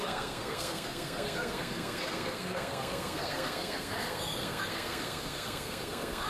Flight Forum, Eindhoven, Nederland - Eindhoven Airport
Waiting in the boarding area.
Binaural recording.
Eindhoven, Netherlands, August 2015